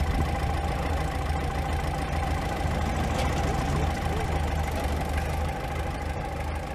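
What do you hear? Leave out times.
Antique farm tractor engine running steadily while hitched to a pulling sled.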